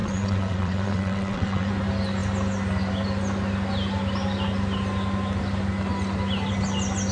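Crawler bulldozer's diesel engine running steadily under load as the blade pushes a pile of soil, a low hum that holds one pitch. Birds chirp over it.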